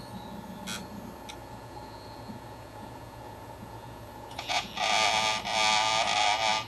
Sound effects > Objects / House appliances
Electrical arcs, sparks and zaps.